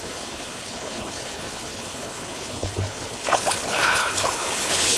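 Steady rush of river water, then from about three and a half seconds in, splashing at the water's edge as a small trout is released and swims off.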